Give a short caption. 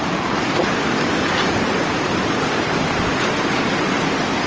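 A river rushing steadily, with a few footsteps on leaf-covered ground.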